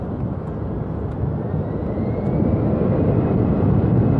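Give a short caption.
Boeing 777-200ER's twin Pratt & Whitney PW4000 turbofans passing overhead on approach.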